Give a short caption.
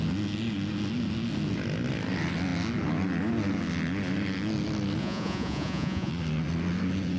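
Motocross bike engines revving up and down as the bikes ride the track, the pitch climbing and dropping again and again.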